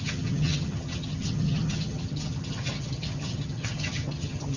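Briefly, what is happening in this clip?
Steady rain with close drops pattering and ticking on hard surfaces.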